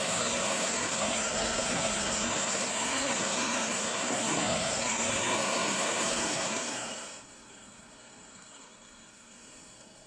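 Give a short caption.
Electric blower fans of a touchless car-wash dryer running with a steady loud rush of air and a faint whine during the drying stage.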